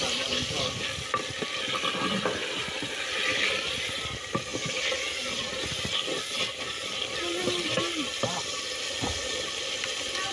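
Curry sizzling and bubbling steadily in a clay pot while a wooden spatula stirs it. A few sharp knocks come from the spatula striking the pot, the loudest about one and a half seconds in.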